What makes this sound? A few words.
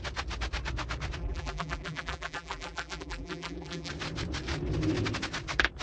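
rug scrubbing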